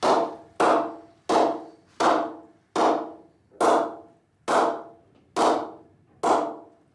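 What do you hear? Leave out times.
Full-sapwood willow cricket bat having a leather cricket ball bounced on its face, a knock test of the bat's performance.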